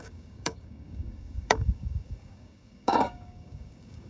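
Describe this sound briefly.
A metal ladle clinking a few times against a metal cooking pot.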